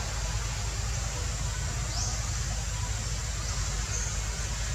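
Steady outdoor background noise: a constant low rumble with an even hiss above it and no distinct event.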